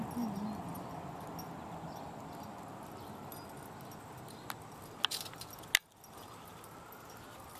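Metal prong collar and leash hardware clinking as the dog walks, with a few sharp clinks about five seconds in, over steady outdoor street noise. A brief low tonal sound comes near the start.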